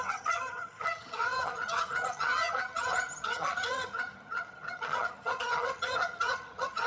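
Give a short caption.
A group of Canada geese honking loudly and almost without pause, many calls overlapping: the agitated honking of geese squabbling and charging at each other.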